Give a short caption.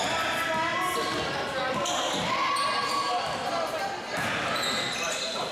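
Basketball game sounds on a hardwood gym floor: a ball being dribbled, many short high sneaker squeaks, and players and spectators calling out.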